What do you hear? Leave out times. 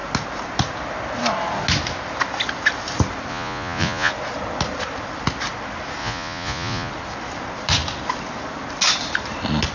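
Soccer ball being juggled and passed back and forth with kicks and headers.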